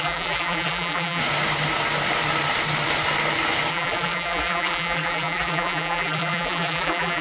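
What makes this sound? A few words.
frying food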